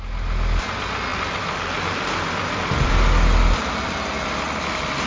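Farm tractor engines running in deep mud, under a steady rushing noise, with three louder low rumbles of under a second each: near the start, about halfway through and near the end.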